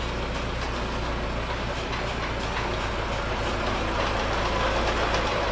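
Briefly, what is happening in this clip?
Farm tractor engine running steadily while towing a portable sawmill on its trailer.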